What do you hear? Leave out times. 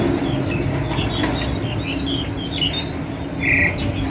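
Wild songbird calls: a run of quick, short chirping notes.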